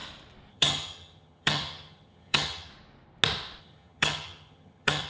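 Hammer blows driving a steel wedge anchor down into a drilled hole in a concrete floor: eight strikes at an even pace, a little under one a second, each with a short high metallic ring. The anchor is being set until it seats on its washer.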